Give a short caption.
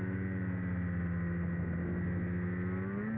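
Polaris RMK Khaos two-stroke mountain snowmobile running under throttle through deep powder. Its engine note mostly holds steady but swings up and down quickly several times as the throttle is worked, with a steady high whine over it.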